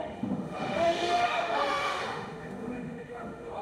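A group of men's voices chanting devotional calls, with one loud drawn-out phrase rising and falling in the first half and another starting near the end.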